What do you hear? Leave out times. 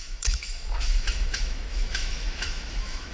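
Paintball markers firing.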